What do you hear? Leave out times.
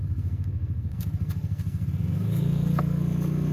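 A motor engine runs loudly with a low steady hum, rises in pitch.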